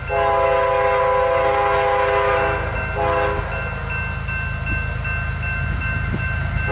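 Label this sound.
train horn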